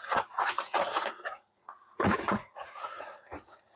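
Cardboard and plastic disc packaging being handled on a tabletop: rustling, scraping and light knocks, with a short pause about halfway through.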